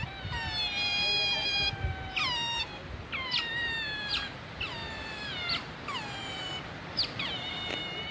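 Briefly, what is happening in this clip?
Otters squealing as they wrestle.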